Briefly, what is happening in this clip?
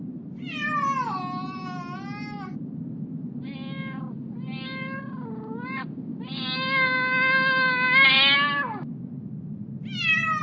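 Kittens meowing again and again: about a dozen separate meows, some short and some drawn out.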